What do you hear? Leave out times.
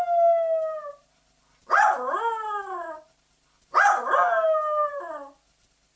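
Small white long-haired dog howling.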